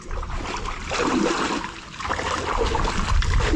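Pond water sloshing and splashing as a fishing net is hauled up through it by people wading. The splashing swells about one and a half seconds in and again, louder, near the end.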